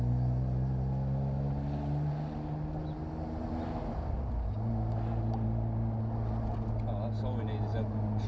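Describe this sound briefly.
BMW M Roadster's straight-six engine driving and accelerating, heard from the open cabin with the roof down.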